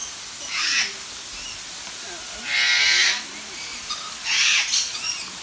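Bird squawking: three loud, harsh calls about two seconds apart, the middle one the longest and most rasping. Faint chirps of smaller birds sound between them.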